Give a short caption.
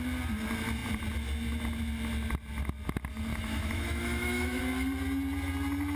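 Sport motorcycle engine heard on board at racing speed, revs rising and falling through corners and gear changes, with wind rush.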